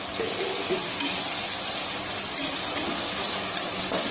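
Chopped tomatoes, onions and shallots sizzling in hot sesame oil in an aluminium pressure cooker while being stirred with a perforated metal ladle, a steady frying hiss.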